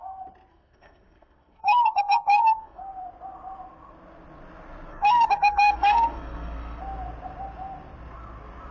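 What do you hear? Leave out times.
Zebra dove (perkutut) cooing.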